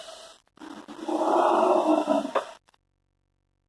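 A man breathing in deeply through his nose into cupped hands, one long breath starting about a second in and lasting about a second and a half.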